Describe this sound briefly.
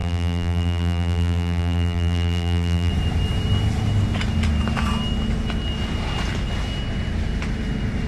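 A steady high-pitched tone held without a break, over a low steady rumble.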